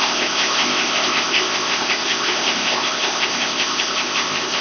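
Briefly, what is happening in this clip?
Two-in-1 chaff cutter and cattle feed grinder running steadily while its grinder mills feed into powder: a dense, even mechanical noise with a thin steady whine.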